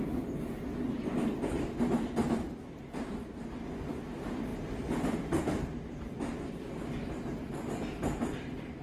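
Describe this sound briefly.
Moscow Metro train heard from inside the carriage, running through the tunnel with a steady low rumble and the clack of wheels over rail joints.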